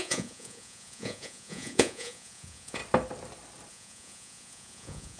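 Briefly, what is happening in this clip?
Sliced mushrooms frying in butter and oil over high heat.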